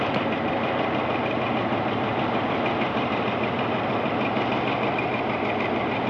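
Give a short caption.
Diesel locomotive engine running steadily as the locomotive moves slowly.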